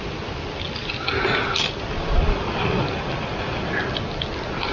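Soft breathy blowing on smouldering birch bark held against a hot car cigarette lighter, coaxing it to flame, with a few faint crackles and small clicks; one sharp click a little under two seconds in.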